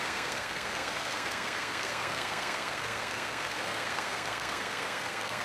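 Steady rain falling on brick paving stones, an even hiss at a constant level.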